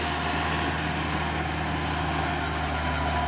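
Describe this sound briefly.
Iseki compact four-wheel tractor's diesel engine running steadily under load while it pulls a rear rotary tiller through a flooded rice paddy.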